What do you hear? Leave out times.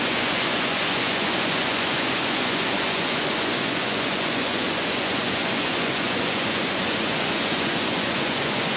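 Bousra Waterfall in heavy flow.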